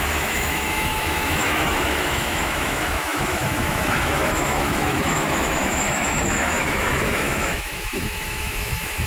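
Pressurised water spraying from the nozzles of a soft-washing drone's spray boom, over a steady mechanical running noise. The sound drops and thins about seven and a half seconds in.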